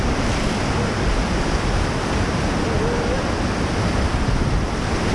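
Whitewater rapids rushing loudly and steadily around an inflatable river raft.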